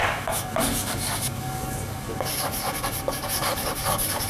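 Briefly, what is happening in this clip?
Chalk writing on a blackboard: irregular sharp taps and short scratchy strokes as letters are written, faint over a low room hiss.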